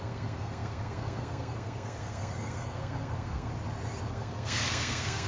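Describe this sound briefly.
Diesel railcar idling at a station platform with a steady low engine hum.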